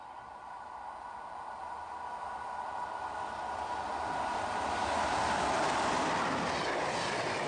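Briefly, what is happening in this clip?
Amtrak train hauled by an AEM7 electric locomotive passing at about 90 mph: a loud rush of wheels and air.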